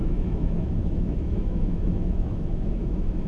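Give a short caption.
Freight train of coal gondola cars rolling past a grade crossing, a steady low rumble heard from inside a car's cabin.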